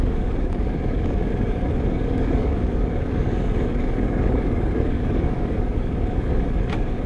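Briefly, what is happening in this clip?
BMW R1250 GS motorcycle under way: its boxer-twin engine runs steadily under heavy wind and road noise.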